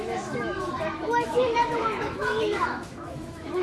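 Chatter of a crowd of onlookers, several voices overlapping, with children's voices among them.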